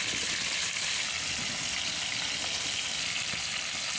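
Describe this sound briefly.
Floured flounder frying in hot oil in a cast iron skillet, a steady sizzle with fine crackling.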